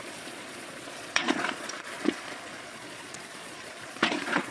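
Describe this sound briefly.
Chicken heads sizzling in a sweet sauce in a metal wok, a steady frying hiss.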